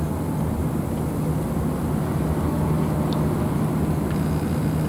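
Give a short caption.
A steady low engine hum, even throughout, with a few faint clicks.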